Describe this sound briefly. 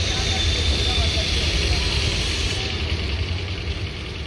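Outdoor background noise: a steady low rumble with faint, indistinct distant voices and a thin, wavering high whine.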